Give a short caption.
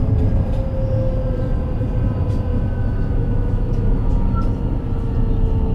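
Interior running sound of a JR West 223 series 2000-subseries electric multiple unit: a steady low rumble with the traction motors' whine, several tones falling slowly in pitch as the train slows. Scattered sharp clicks come from the wheels on the track.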